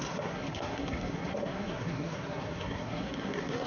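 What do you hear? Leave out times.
Liquid splashing and dripping into a stainless steel sink.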